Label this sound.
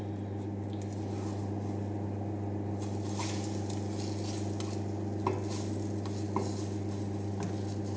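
frying pan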